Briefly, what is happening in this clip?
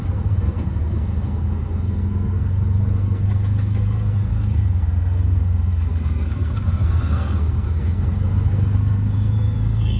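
An auto rickshaw's small engine running steadily underway in city traffic, heard from inside the open passenger cabin as a continuous low drone with road noise. Horns from the surrounding traffic toot at intervals.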